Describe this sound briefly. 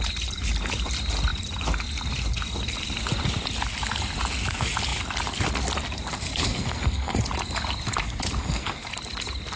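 Puppies lapping milk from a plastic lid, many small wet clicks, while milk is poured in from a plastic bottle. A faint high-pitched tone pulses steadily in the background.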